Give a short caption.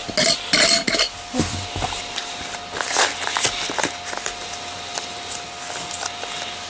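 Knocks and clinks of a glass jar and its lid being handled.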